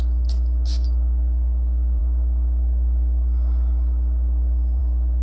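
Natura Luna Intenso Deo Parfum spray bottle pumped three times in quick succession, short hissing sprays about half a second in, over a steady low hum.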